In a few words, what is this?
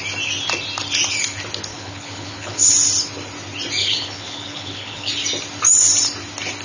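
owl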